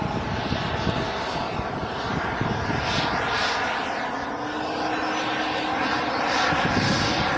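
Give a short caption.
Model jet aircraft flying overhead, its engine giving a steady high whine that wavers slowly in pitch as it moves across the sky.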